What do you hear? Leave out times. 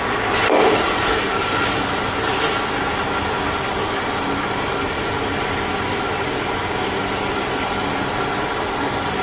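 A steel ladle stirring and scraping chicken masala in a metal cooking pot, with clinks against the pot's side, over a steady sizzle of frying. The masala is being fried down (bhuna) with a splash of water so it does not catch on the bottom.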